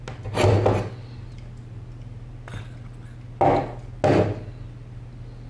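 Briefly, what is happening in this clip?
Short hissing bursts from an aerosol spray can, aimed at the seam between a tablet's glass and its frame: one burst early on.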